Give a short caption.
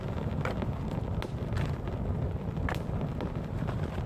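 Campfire of dry twigs and sticks crackling.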